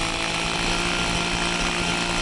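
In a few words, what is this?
brush cutter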